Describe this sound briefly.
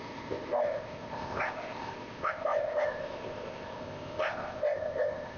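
Large dogs in a tug-of-war over a chew bone, giving short high whining yelps in scattered bursts, about nine in all.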